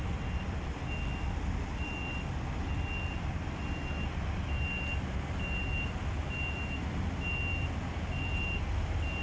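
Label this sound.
reversing alarm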